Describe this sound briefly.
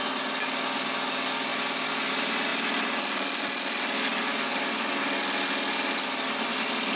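Electric scroll saw running steadily, its thin blade moving up and down as it cuts curved lines through a wooden board.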